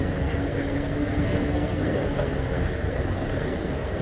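Steady low outdoor rumble with a faint distant motor hum whose pitch shifts partway through, and a light click near the end.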